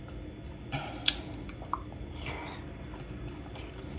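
A person chewing a mouthful of food close to a clip-on microphone, with a few soft, wet mouth clicks about a second in and again near the end.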